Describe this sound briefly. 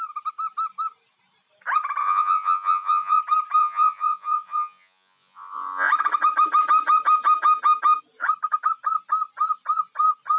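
Zebra dove (perkutut) calling.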